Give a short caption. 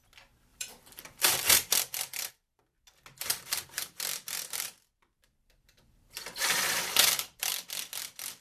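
Cordless power driver running in about five short rattling bursts with brief pauses between, tightening the bolts of a Model T's distributor housing cover.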